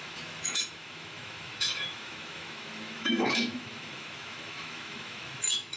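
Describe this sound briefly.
Steel cutter blades of an atta chakki flour mill clinking against each other and the rotor shaft as they are slid on and stacked: a series of short metallic clinks.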